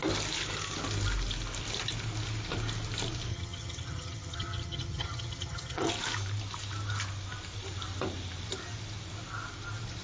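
Spatula stirring saucy chayote and ground pork in a pan, with a few sharp clacks against the pan; the loudest comes about five and a half seconds in. A steady low hum runs underneath.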